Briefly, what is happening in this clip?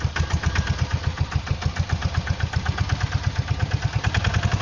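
Diesel auto-rickshaw engine just after starting, running with a rapid, even knocking beat.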